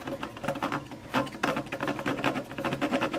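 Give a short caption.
Small hand-held saw blade scraping back and forth across thin laser-cut wooden pins to trim them flush.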